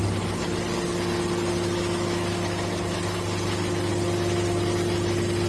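Hydraulic power unit of a horizontal scrap metal baler running with a steady, even hum of constant pitch while the hydraulic cylinder swings the baler's top lid.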